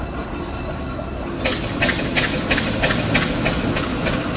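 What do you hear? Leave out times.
Steam traction engine on the move.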